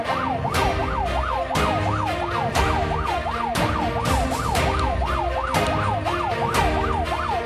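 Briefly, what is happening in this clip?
An ambulance siren in a fast yelp.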